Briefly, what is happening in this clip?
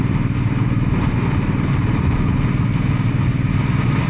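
Cruiser motorcycle engine running steadily while under way, its pitch and loudness staying level, with a constant rushing noise over it.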